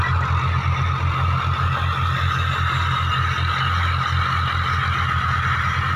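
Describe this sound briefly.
Fiat tractor's diesel engine running steadily under load as it pulls a tillage implement across a field, with an even low throb.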